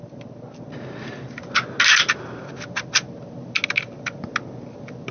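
Small metal parts of a Hi-Capa 5.1 airsoft pistol clicking and scraping as the aluminum slide, recoil spring and guide are worked by hand onto the frame. A louder scraping clack comes about one and a half seconds in, followed by a scatter of light clicks.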